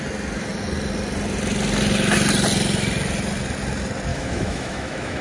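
A vehicle passing close by, its noise swelling to a peak about halfway through and then fading, with a steady low hum underneath.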